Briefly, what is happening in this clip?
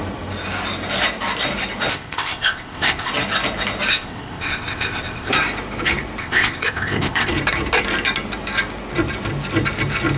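Hand filing on steel: a thin round file rasps in quick, irregular strokes through a drilled hole in a steel bar, beginning with a knock.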